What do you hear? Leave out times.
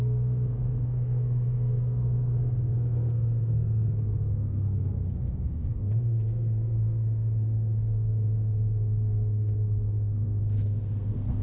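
Renault Megane RS turbocharged four-cylinder engine and Akrapovic exhaust under way.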